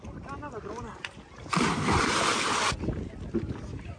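A person jumping off a rubber dinghy into the sea: a loud splash as his body hits the water about halfway through, lasting about a second.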